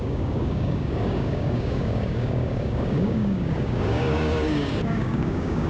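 Several motorcycle engines running at low speed in a dense pack, revving up and falling back a few times, most strongly about three to four and a half seconds in.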